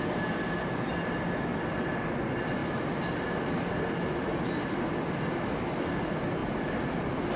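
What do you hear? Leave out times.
NJ Transit commuter train's coaches rolling past as the train departs, a steady rumble of wheels on rail with thin wheel squeal.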